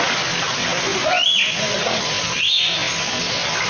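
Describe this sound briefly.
Pool water splashing as children swim and play, a steady wash of noise.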